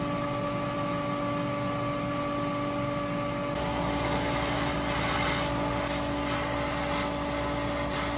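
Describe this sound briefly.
Steady rubbing and sanding sound over a constant hum, changing abruptly a few times.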